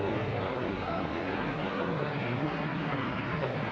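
CB radio receiving on channel 28: loud, steady static and hiss with faint steady tones buried in the noise.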